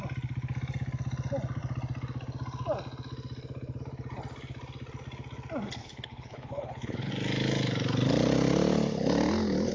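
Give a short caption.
Enduro motorcycle engine idling steadily.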